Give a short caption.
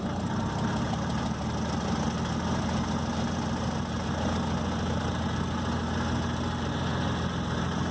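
Vintage single-engine propeller trainer plane's piston engine running steadily at low power while taxiing, a low drone with propeller and exhaust noise.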